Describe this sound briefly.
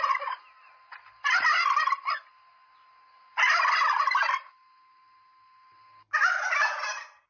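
Domestic turkeys gobbling.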